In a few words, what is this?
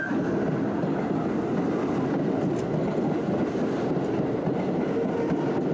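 subway train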